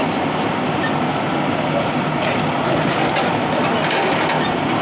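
Fire engines idling close by, a loud steady diesel rumble, with several sharp metal clanks and knocks from about halfway on as tools and equipment are handled at the engine's rear compartments.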